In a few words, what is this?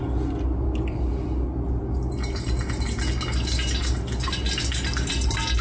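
pouring liquid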